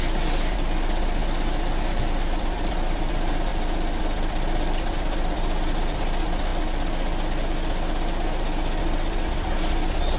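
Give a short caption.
Scania N94UA articulated bus heard from inside the saloon: the engine and driveline note falls as the bus slows, with hisses of compressed air from the brakes.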